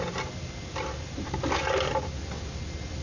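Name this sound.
roadrunner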